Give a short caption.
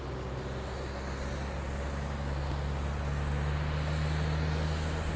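Bell 212 helicopter's twin-turbine engines running during start-up, a steady loud drone with several low tones, as the main rotor begins to turn.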